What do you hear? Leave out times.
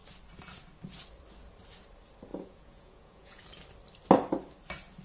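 A hand working dry rice flour and roasted gram flour in a stainless steel bowl.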